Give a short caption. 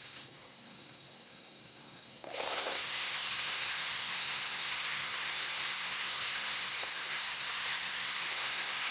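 Butter sizzling and spitting in a metal pan while a wooden spoon stirs through it.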